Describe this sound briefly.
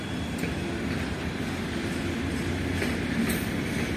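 Freight train of covered hopper wagons rolling past at close range.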